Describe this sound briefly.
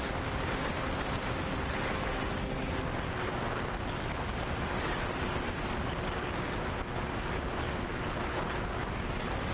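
Model airplane's motor and propeller running steadily, picked up by the onboard camera under heavy wind rush, with a high whine over the hum.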